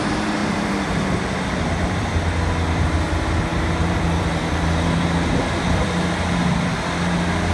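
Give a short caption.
Class 158 diesel multiple unit pulling away under power. Its diesel engines run loud and steady.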